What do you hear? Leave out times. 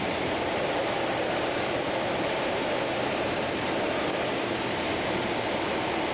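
Cessna 172's piston engine and propeller running with a steady drone, mixed with airflow rushing past the airframe, as heard inside the cockpit on final approach.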